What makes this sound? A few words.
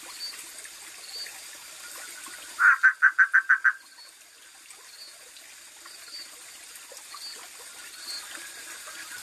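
frog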